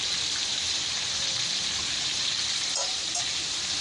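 Fish steaks shallow-frying in hot oil in a pan: a steady sizzle, with two sharp pops about three seconds in.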